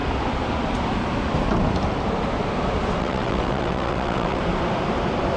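Steady rushing of a rocky mountain river's white water, with one brief sharp sound about one and a half seconds in.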